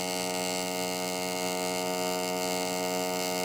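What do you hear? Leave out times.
Steady electrical mains hum with a stack of even overtones and a faint hiss above it, unchanging throughout.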